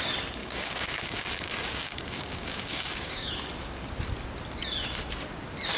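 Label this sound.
bird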